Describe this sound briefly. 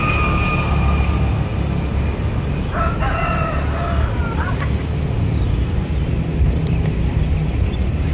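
A rooster crowing.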